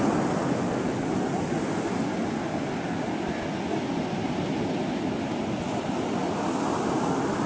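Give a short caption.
Ocean surf breaking on a sandy beach.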